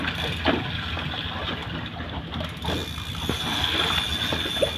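Scattered light clicks from a fishing reel as a hooked fish is fought on a bent rod, over a low steady hum.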